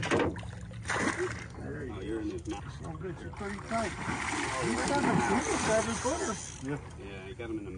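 A hooked alligator thrashing at the water's surface beside a boat, splashing for several seconds. A single sharp knock comes just before the splashing begins.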